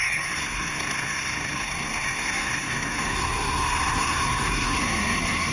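Go-kart engine running under acceleration, its pitch dipping at first and then climbing steadily for about three seconds as the kart speeds out of a curve, before levelling off.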